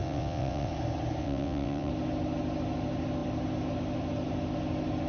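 Air compressor running steadily with a low throb, building up pressure in the air tank that will feed the steam whistles.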